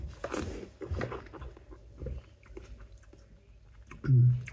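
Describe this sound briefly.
A man sipping perry from a glass and working it around his mouth.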